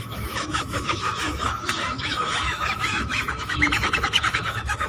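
Cloth rubbing back and forth over a rubber tyre sidewall in quick, short, scraping strokes, several a second.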